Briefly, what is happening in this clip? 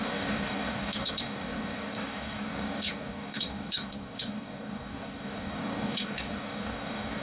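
Chopsticks stirring beef and vegetables in a cooking pot.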